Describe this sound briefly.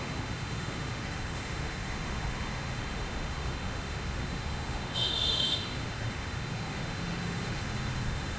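City street traffic: a steady rumble of passing cars and motorbikes.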